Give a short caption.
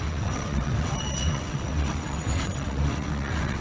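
Diesel engine of the Botchan train's replica steam locomotive idling with a steady low rumble, with a few short hisses of air.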